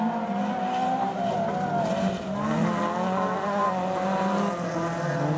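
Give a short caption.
Several small-capacity (up to 1.6-litre) autocross race cars racing on a dirt circuit. Their engines rev up and fall away through the gears without a break, with more than one engine heard at once.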